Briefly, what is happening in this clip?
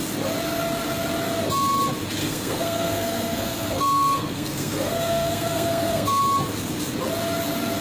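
Wide-format inkjet printer at work, its print-head carriage shuttling back and forth.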